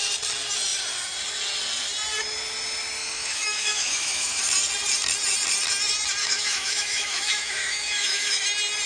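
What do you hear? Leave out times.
Handheld rotary tool with a sanding drum running at a steady high whine while sanding the cut edge of a wooden cutout, the rasping of the abrasive on the wood coming and going as it is worked along the edge.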